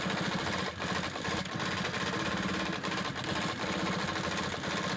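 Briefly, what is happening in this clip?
Hightex 7138 compound-feed walking foot industrial sewing machine stitching steadily through layers of denim.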